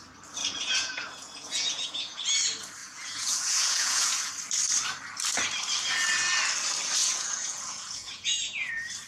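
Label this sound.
animal calls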